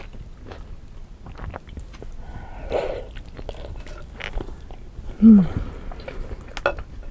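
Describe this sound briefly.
Close chewing of noodles, with scattered sharp clinks of metal cutlery against a ceramic bowl.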